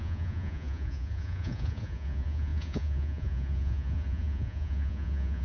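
Safari vehicle's engine idling with a steady low hum, with a faint click about two and a half seconds in.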